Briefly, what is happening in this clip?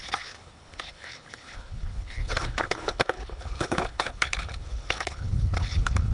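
Skateboard on asphalt during kickflip attempts: a run of sharp clacks and slaps as the deck and wheels hit the ground.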